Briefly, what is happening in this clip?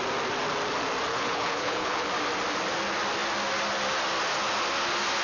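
Engines of super modified two-wheel-drive pulling trucks. First a supercharged engine runs after its pull. After a brief lull, another truck's engine rises steadily in pitch as it launches and pulls the sled at full throttle.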